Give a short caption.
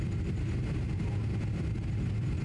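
Cabin noise of a Boeing 777-300ER on final approach: a steady, loud low rumble of airflow and its GE90-115B turbofan engines, with a faint high engine whine held above it.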